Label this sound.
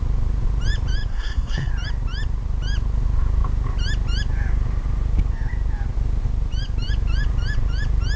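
bird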